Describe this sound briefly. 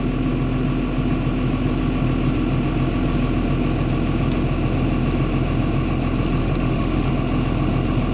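Steady drone of a Claas Jaguar forage harvester chopping maize, with the engine of the tractor running alongside, a constant machine hum with a low steady tone.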